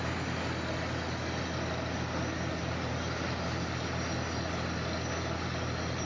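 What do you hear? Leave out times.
Truck-mounted borewell drilling rig and its ELGi PG 1200S-330 diesel air compressor running steadily with a heavy drone, compressed air blasting dust and rock cuttings out of the bore as it drills.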